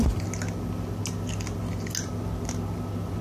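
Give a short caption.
A person chewing and biting into crab close to the microphone, with scattered small crunchy clicks, over a steady low hum.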